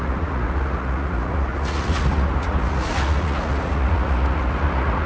Poznan, Gen. Maczka housing estate - sorting garbage
a lady sorting her trash before putting it in the garbage cans. languid Sunday ambience around apartment buildings. high-heeled steps. friend approaches with rolling suitcase at the end of the recording.
Poznan, Poland, March 2014